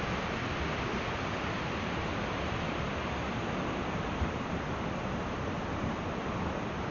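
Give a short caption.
Steady rushing of a waterfall's falling water.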